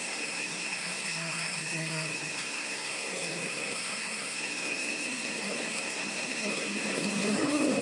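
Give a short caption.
An electric power tool running with a steady high whine.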